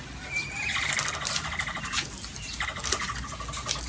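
Capybara chewing fresh grass stalks: a run of quick crunchy clicks. Two drawn-out high-pitched animal calls sound over it, the first about half a second in and the second about three seconds in.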